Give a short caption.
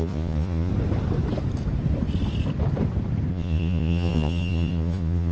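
Wind buffeting the microphone, with waves slapping against the boat. Four short high-pitched whines come through.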